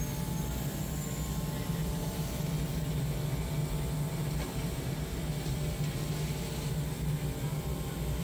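Automatic fabric cutting machine running with a steady low hum while it cuts an 8 cm fabric stack held down under vacuum beneath plastic film.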